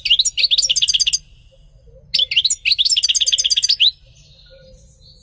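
European goldfinch singing: two fast runs of rapid twittering notes, about a second and a half each, with a short pause between.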